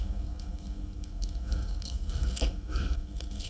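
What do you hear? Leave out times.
Old hardened sealant being picked and scraped from around a lamp's glass lens with tweezers and a wooden stick: irregular scratchy rasping with scattered sharp clicks, and a few louder short scrapes.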